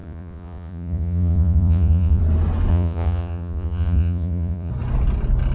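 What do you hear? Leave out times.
Chevrolet Opala's engine running while driving, heard from inside the cabin.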